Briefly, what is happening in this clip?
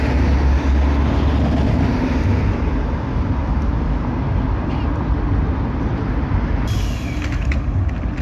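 City traffic noise and rumble as a vintage wooden-bodied S-type tram approaches on its rails.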